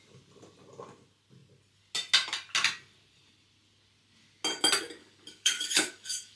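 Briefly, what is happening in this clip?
Utensils and glass canning jars clinking in irregular taps and knocks as the jars are filled with beans.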